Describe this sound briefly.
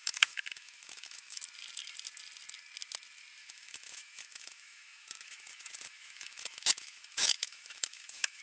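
Irregular clicks, taps and rustles of parts and tools being handled, with no steady rhythm.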